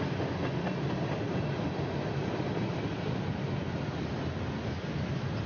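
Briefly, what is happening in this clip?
Cars of a manifest freight train rolling past: steady noise of steel wheels running on the rails, even in level throughout.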